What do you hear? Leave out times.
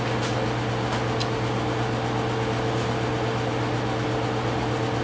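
Steady hum of a running appliance, with a few light clicks of a metal fork.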